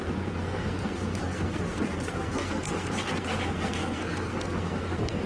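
Raw pork being sliced by hand against a fixed curved blade, faint scattered cutting clicks over a steady low rumble.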